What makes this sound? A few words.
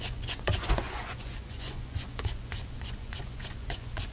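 shoe shining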